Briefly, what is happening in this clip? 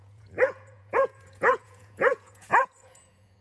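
Poodle barking at an inflatable crocodile toy.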